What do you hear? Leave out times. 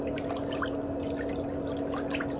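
Steady trickling pedicure water with a low steady hum beneath it. A few sharp clicks of steel nail nippers at a big toenail's edge cut through it.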